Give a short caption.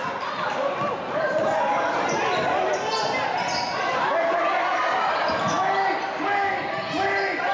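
Live basketball game in a large gym: a basketball being dribbled and bouncing on the court, mixed with continuous overlapping shouts and chatter from players and spectators, all echoing in the hall.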